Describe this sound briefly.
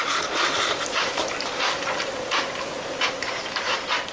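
Close-miked eating of thick ramen noodles and bean sprouts: soft chewing and wet mouth clicks in quick, irregular ticks.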